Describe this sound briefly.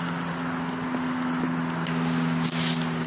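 Wood fire crackling under a grill grate, with scattered sharp pops, a few of them louder, over a steady faint hiss.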